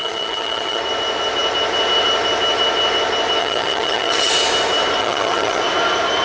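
Freightliner Class 66 diesel-electric locomotive hauling a train of engineering wagons slowly through a station, its engine running with a steady high-pitched whine. There is a brief hiss about four seconds in.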